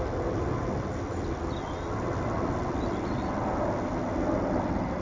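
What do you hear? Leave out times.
Electric motor and propeller of a radio-controlled FunCub floatplane running steadily as it taxis across the water, over a steady low rumble.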